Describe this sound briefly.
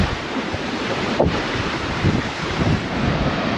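Surf washing steadily.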